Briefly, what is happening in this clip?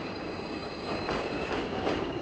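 New York City Subway train on elevated track, its wheels squealing in several high, held tones that shift in pitch.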